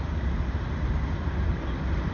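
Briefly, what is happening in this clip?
Distant Colas Class 37 diesel locomotives (English Electric V12 engines) approaching, heard as a steady low rumble. Wind on the microphone adds a couple of brief low thumps.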